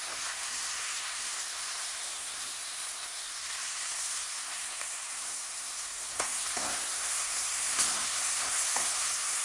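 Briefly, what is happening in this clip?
Chopped onions with curry leaves, tamarind and cumin sizzling in hot oil in a kadai, a steady hiss.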